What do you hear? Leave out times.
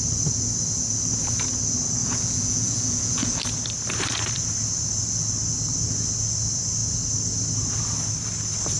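Steady high-pitched chorus of insects.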